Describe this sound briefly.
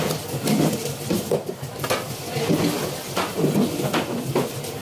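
Knife knocking and scraping on a cutting board as a red grouper is cut into pieces.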